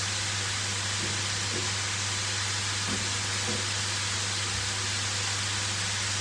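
A pan of sautéing bean sprouts sizzling with a steady hiss, over a low steady hum.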